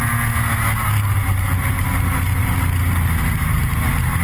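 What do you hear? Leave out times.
Snowmobile engine running under way, its pitch rising and falling again and again with the throttle.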